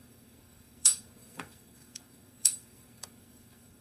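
Two short, sharp clicks about a second and a half apart from working at a wax injector and its rubber molds, over a faint steady hum.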